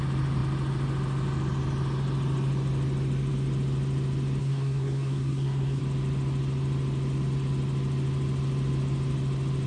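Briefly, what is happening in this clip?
Light helicopter's engine and rotors droning steadily, heard from inside the cabin in flight, with a strong low hum.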